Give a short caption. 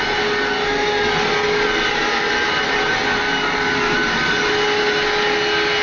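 Bissell Powerglide Cordless upright vacuum cleaner running on carpet: a loud, steady motor whine.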